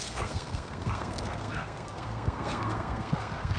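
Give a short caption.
Light, irregular footsteps and rustling in dry leaves on a paved lane as a person walks a small dog on a leash.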